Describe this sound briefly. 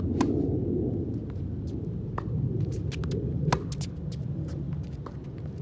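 Tennis rally on a hard court: sharp pops of balls struck by rackets and bouncing, coming irregularly.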